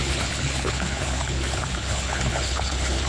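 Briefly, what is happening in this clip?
Gray wolves licking and lapping vanilla ice cream from paper cups on the ground, a run of irregular short clicks and smacks.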